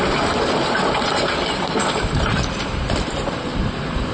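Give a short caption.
Heavy excavator diesel engine running under load while broken rock clatters and crashes into a steel dump-truck bed.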